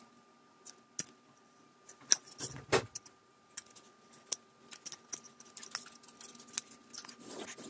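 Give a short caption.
Hands handling and shifting black foam sheet and scraps on a tiled floor: scattered light clicks, taps and rustles.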